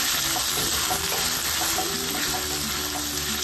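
Bacon sizzling in a hot cast-iron skillet while being stirred and turned with a wooden spatula; the sizzle eases slightly about one and a half seconds in.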